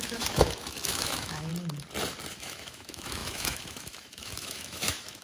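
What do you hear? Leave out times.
Clear plastic bags crinkling and crackling in short, irregular bursts as a hand grips and handles them.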